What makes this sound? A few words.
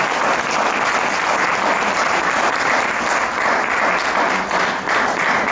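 applause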